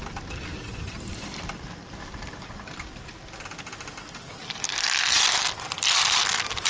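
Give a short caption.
Loose pearls rattling and clicking against each other and the inside of an opened freshwater mussel shell as fingers stir through them. The clicking comes in several bursts of quick clicks with quieter gaps between.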